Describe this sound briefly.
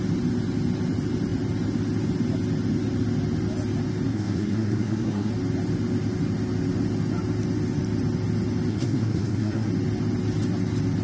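Steady low hum inside a Boeing 777's cabin, a constant mid-pitched tone over an even low rumble that does not change.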